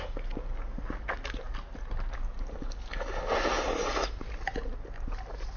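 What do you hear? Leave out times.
Close-miked chewing of a soft vegetable sausage: wet mouth clicks and squelches.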